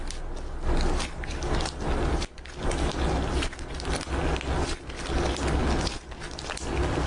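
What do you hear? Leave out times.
Thick white fluffy slime squeezed and kneaded by hand, squelching and crackling loudly with many small pops.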